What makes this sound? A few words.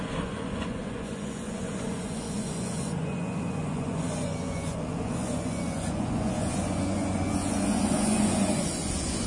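wheel loader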